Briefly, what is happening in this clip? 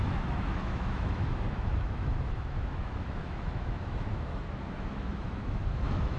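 Strong wind rushing over the microphone of a moving bicycle's camera.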